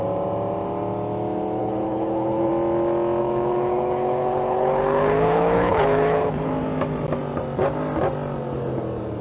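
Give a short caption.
Sportbike engine, the Yamaha R1's inline-four, heard from the riding position while riding in traffic.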